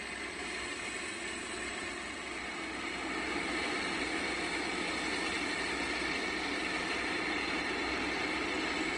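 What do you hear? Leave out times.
Turbine whine from a Boeing 747-400 during pushback.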